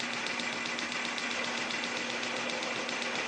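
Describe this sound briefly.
Metal lathe running steadily while roughing out the internal Morse taper 4 in an adapter sleeve, the tool cutting metal.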